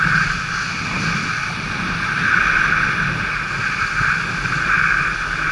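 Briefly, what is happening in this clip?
Steady rush of wind and water spray past a towed wakeboarder.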